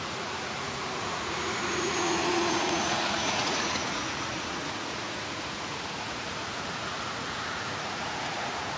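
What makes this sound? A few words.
car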